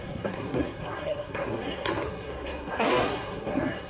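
People talking in the background while they work by hand at pots and bowls, with light clacks and knocks, and one loud, sharp knock or clatter about three seconds in.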